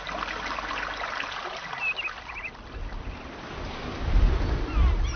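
Seaside ambience: a steady hiss of surf with birds calling in short, falling notes. A deep rumble swells from about three and a half seconds in and cuts off shortly before the end.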